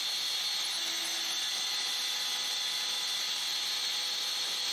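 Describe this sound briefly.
CNC lathe running steadily while machining a brass hex fitting, a continuous whir of spindle and cutting.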